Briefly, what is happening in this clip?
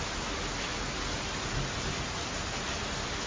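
Steady hiss of rain.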